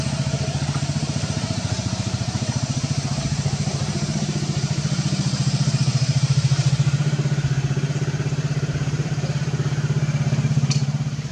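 Kite hummer on a large kite in flight, buzzing with a steady low drone that pulses rapidly; it swells a little midway and stops just before the end.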